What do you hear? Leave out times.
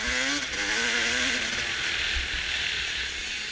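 Suzuki RM250 single-cylinder two-stroke motocross engine revving hard and dropping off again and again as the rider accelerates and shuts off around the track. A few sharp knocks break through.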